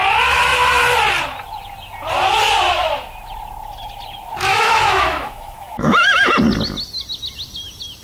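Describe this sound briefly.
A series of separate animal calls one after another.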